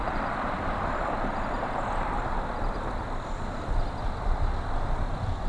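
Steady rushing outdoor noise with an uneven low rumble underneath and no distinct events.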